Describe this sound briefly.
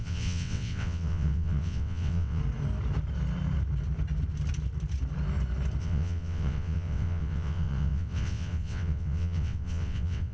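Volvo 940 Group H rally car heard from inside the cabin at stage speed, the engine running hard with its revs rising and falling through gear changes. Frequent knocks and rattles come from the car pounding over the rough gravel road.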